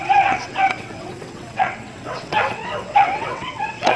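A dog barking in short, repeated yaps, with a sharp knock near the end.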